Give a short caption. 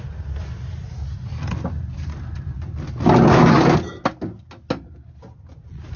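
Hands rummaging through a box of junk: glass bottles clinking and knocking together amid plastic and paper rustling, in bursts of rapid clinks.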